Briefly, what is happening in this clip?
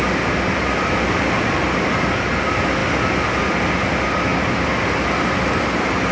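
Metal lathe running steadily while its cutting tool turns down a metal bar: a continuous machine drone with a faint, slightly wavering whine.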